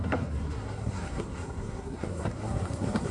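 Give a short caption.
Side-by-side off-road vehicle's engine running at low speed while crawling over a rough, rocky trail, its tyres knocking and clattering over stones.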